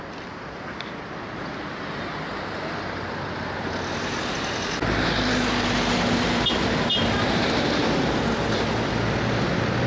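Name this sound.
traffic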